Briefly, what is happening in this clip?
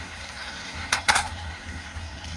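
Food sizzling and frying in a metal tray over a small wood fire, with a utensil stirring it and a few sharp knocks scattered through. A steady low rumble runs underneath.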